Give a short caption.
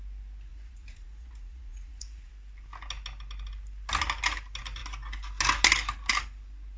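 Hard plastic toy parts clattering and clicking in irregular bursts as pieces are handled and sorted, over a steady low hum.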